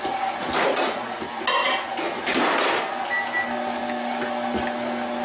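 A KitchenAid Classic stand mixer runs steadily, kneading bread dough with its dough hook. In the middle come a few loud knocks and clatters, then a short beep, and a microwave oven starts up with a steady hum of its own.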